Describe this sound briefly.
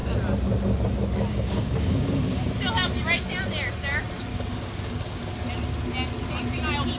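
Classic cars and hot rods rolling slowly past one after another, their engines idling with a steady low exhaust rumble.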